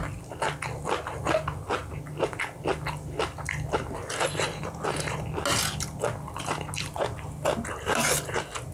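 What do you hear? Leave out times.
A person eating close to the microphone.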